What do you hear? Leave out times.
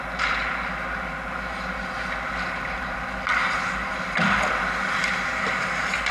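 Indoor ice rink ambience: a steady hum, broken by a few sharp knocks of sticks or pucks on the ice and boards.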